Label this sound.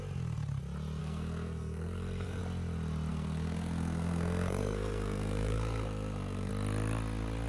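dirt bike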